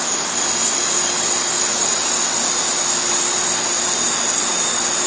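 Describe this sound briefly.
Steady high-pitched chorus of insects, an even unbroken drone.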